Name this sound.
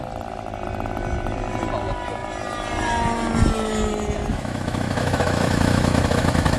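model aircraft engine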